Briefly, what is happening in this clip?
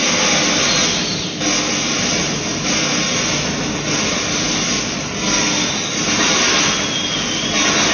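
Rock drum kit in a live drum solo: fast, continuous drumming with cymbals crashing, heard as a dense wash on an audience bootleg recording.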